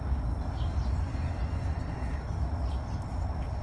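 Outdoor background: a steady low rumble, a faint steady high whine, and a few faint bird chirps now and then.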